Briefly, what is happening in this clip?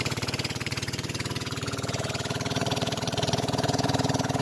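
Small wooden motorboat's engine running steadily under way, with the hiss of the hull through the water.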